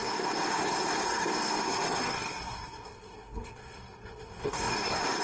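Tram warning bell ringing, sounded at someone in the tram's path. It dies away about two and a half seconds in and rings again about a second before the end.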